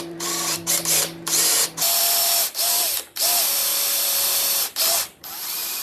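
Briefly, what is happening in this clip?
Cordless drill with a twist bit boring holes into the edge of a wooden ring, the motor starting and stopping many times.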